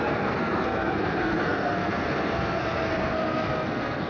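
Boeing 747-8F freighter's four GEnx turbofan engines passing low overhead: a loud jet rush with an engine whine that falls in pitch as the aircraft goes by.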